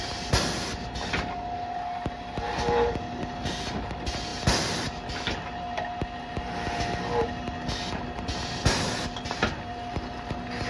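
Double-head drilling machine running, its drill motors giving a steady whine, with a surge of noise every couple of seconds as the bits bore through wooden blocks, and a few sharp clicks.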